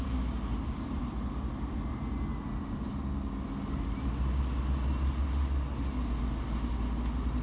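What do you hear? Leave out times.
Scania N230UB OmniCity bus's five-cylinder diesel engine and road noise heard from inside the saloon, a deep steady rumble.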